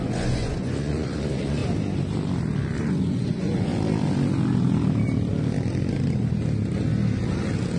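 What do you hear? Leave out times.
Motocross dirt bike engines running and revving.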